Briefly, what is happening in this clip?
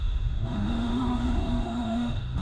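Off-road enduro motorcycle engine being ridden hard.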